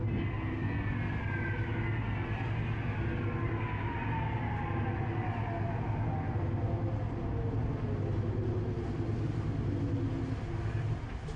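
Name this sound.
kiddie ride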